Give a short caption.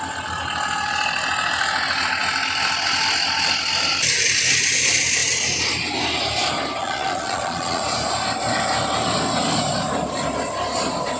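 Tractor's diesel engine running steadily under load, driving a wheat thresher by belt, with the thresher's drum and fan whirring.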